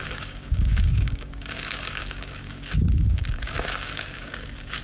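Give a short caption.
Clear crunchy slime full of small clear beads being squeezed and stretched by hand, crackling and crunching.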